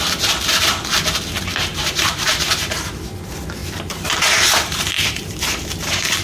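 Paper blending stump being roughed up against sandpaper: irregular scratchy rubbing strokes in clusters with short pauses.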